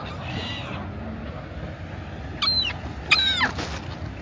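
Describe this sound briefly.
A flock of black-headed gulls calling.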